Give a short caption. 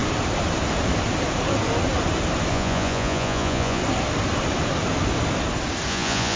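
Waterfall in full monsoon flow, a steady loud rush of water pouring over rocks.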